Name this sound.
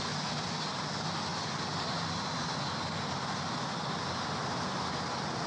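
RC airplane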